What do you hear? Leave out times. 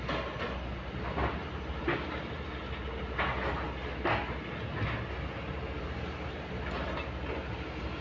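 Kobelco hydraulic excavator's diesel engine running steadily as the machine swings and digs.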